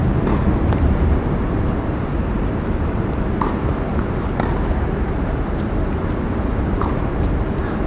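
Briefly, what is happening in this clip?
Tennis ball hit by rackets and bouncing on a hard court during rallies: short sharp pops at irregular intervals over a steady low background rumble.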